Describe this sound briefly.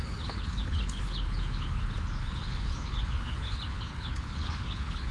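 Birds chirping in the trees.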